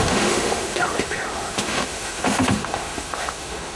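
Hushed whispering between hunters, broken by sharp clicks and knocks from the camera being handled.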